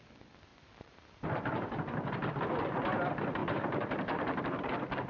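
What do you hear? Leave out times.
Wooden market barrows rattling over cobblestones.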